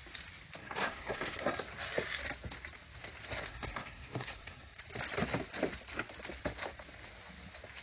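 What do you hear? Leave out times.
Netting of a lú collapsible net trap rustling and clattering as it is shaken out over a foam box.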